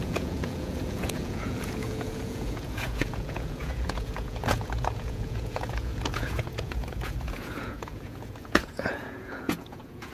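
Footsteps on bare earth as someone walks down into a dugout, with handling rumble and scattered light ticks of rain falling. The rumble fades out near the end.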